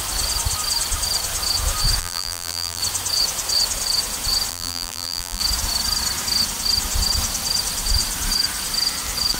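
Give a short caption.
A cricket chirping in a steady run of evenly spaced, high chirps.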